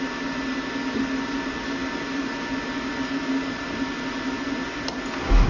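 Beckett oil burner with a newly fitted blower motor running with a steady whir and hum. About five and a half seconds in it fires: a sudden deep rumble of the flame starts. The burner lights and keeps running without tripping out.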